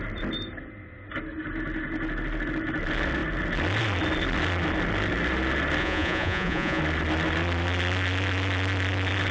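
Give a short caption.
Ministock race car's engine heard from inside the car.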